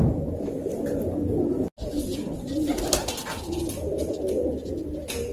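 Domestic pigeons cooing, a steady run of low, wavering coos with a few light clicks; the sound drops out for a split second about one and a half seconds in.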